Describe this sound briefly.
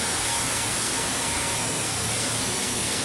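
Loud, steady industrial din of heavy machinery in a steel plate shop: a constant rushing noise with a low hum underneath and no distinct single events.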